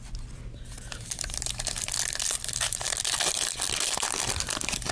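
Foil wrapper of a 2020 Topps Gold Label baseball card pack being torn open and crinkled by hand. It is a dense crackling that starts about a second in and is louder in the second half.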